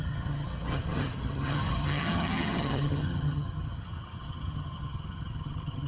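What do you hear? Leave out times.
Dirt bike engines revving up and down as they ride.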